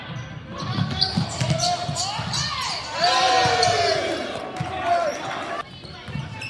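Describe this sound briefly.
Indoor basketball game: a ball dribbling with repeated thumps on the hardwood court, under spectators and players shouting and cheering.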